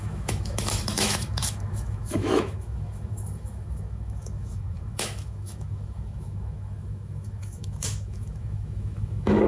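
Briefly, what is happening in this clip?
Small plastic craft containers of glitter handled and tapped over glass bowls of slime.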